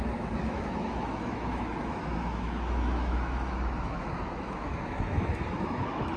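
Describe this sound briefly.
Road traffic: cars passing on a busy road, with tyre noise and low engine rumble.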